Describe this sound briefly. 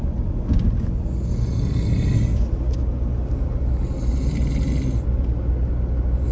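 Steady low rumble of a vehicle's engine and road noise heard from inside the cabin while driving.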